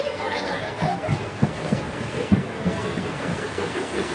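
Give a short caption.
Large-scale garden model train passing close by.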